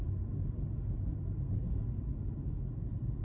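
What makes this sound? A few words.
car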